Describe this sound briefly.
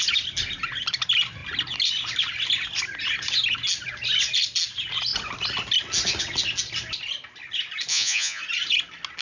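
A colony of budgerigars chattering together: many overlapping chirps, warbles and squawks, continuous and busy throughout.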